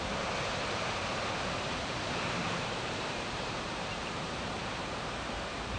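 Steady rushing background noise, heaviest in the low end, with no distinct events.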